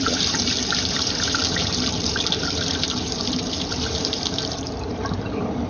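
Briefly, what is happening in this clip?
Haier HDC1804TW portable dishwasher draining.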